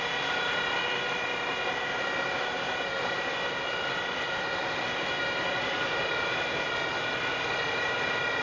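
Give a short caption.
Steady high-pitched whine with several even tones, typical of a dump truck's PTO-driven hydraulic hoist pump running with the bed up, over the running truck.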